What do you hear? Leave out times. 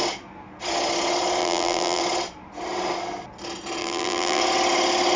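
A gouge cutting a spinning Russian olive bowl on a lathe.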